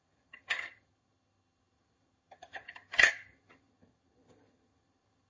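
Clicks and rattles of a hard plastic tool housing and its batteries being handled while the batteries are fitted: a short clatter about half a second in, then a louder run of clicks around two and a half seconds in.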